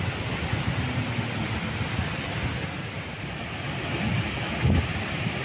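Large waterfall pouring into its plunge pool: a steady rush of falling water, with one short low thump about five seconds in.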